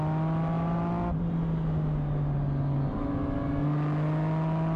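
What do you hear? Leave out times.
Yamaha MT-09 SP's three-cylinder engine through an Arrow full-system exhaust, run hard, its note repeatedly rising with throttle and dropping at gear changes and on deceleration.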